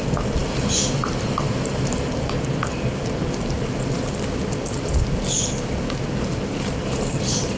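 Silicone spatula stirring dry flour in a mixing bowl: soft scrapes and light ticks against the bowl, with a soft thump a little past halfway, over a steady low hum.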